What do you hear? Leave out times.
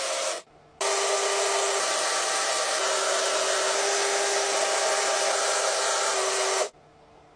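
LEGO electric motors driving a rolling-deck test rig over plastic rollers: a steady whirring and clattering with a thin steady whine.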